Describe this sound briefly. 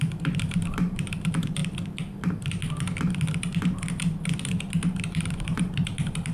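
Continuous typing on a Prophet custom mechanical keyboard: lubed Opblack switches with Cherry top housings on a polypropylene plate with no foam, under PBT keycaps, giving a dense run of key clacks.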